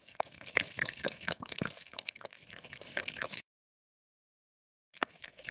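Kitten lapping water from a glass cup: a run of quick, small wet clicks. It stops dead for about a second and a half midway, then comes back briefly.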